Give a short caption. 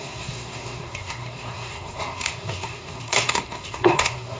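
Gloved hands dropping wet sand-and-cement mortar into a plastic bowl and pressing it down: scattered soft thuds and taps of mortar and hands against the bowl.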